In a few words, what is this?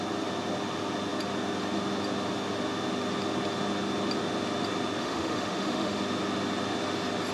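metal clinks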